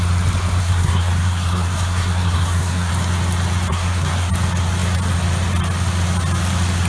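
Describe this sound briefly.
John Deere 9400 four-wheel-drive tractor's Cummins N14 six-cylinder diesel running steadily under load as it pulls an 84-foot harrow: a constant low drone with a broad hiss above it.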